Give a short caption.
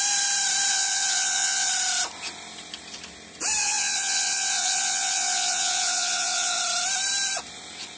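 Pneumatic air ratchet running in three long spells, its whine sagging a little in pitch as it drives a nut down the threaded rod of a Hellwig traction spring under load.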